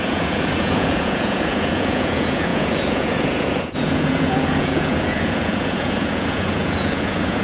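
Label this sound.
ambient noise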